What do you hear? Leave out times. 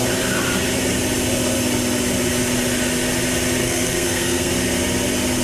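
Fishing boat's engine and hydraulic machinery running with a steady drone and a constant hum, heard from inside the wheelhouse while gear is hauled.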